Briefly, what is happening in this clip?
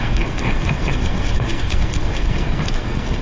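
Serrated knife scraping the scales off a rockfish inside a plastic bag: a rapid, irregular run of rasping scrapes and clicks, with the plastic bag crinkling under the hands.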